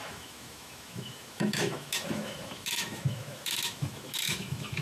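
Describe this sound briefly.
Hand PEX crimping tool being worked onto a brass fitting on PEX tubing: scattered handling knocks.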